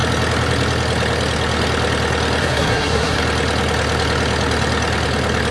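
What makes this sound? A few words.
airplane engine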